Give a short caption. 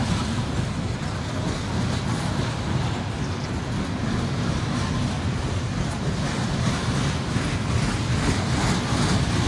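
Loaded coal hopper cars of a long freight train rolling past, steel wheels rumbling and clicking over the rails, growing louder as the train gathers speed after a dead stop.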